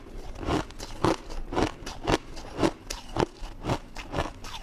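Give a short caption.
Ice being bitten and chewed up close.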